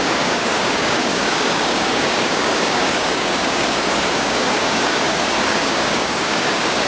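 Steady rush of water cascading over the rock terraces of a tropical waterfall, an even, unbroken hiss with no breaks.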